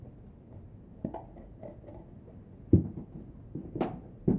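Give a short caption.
Hands handling 3D-printed nylon pots and vases: flexing a stretchy pot and setting pieces down, giving scattered light taps and rustles with a few dull knocks.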